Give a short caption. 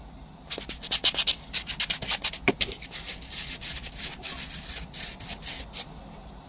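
Hand-held abrasive nail tool buffing bare natural nails.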